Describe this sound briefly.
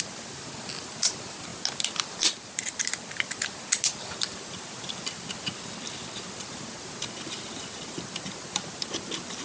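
Irregular small clicks and knocks of hands fitting a circuit board into a walnut box and turning small screws with a hand screwdriver.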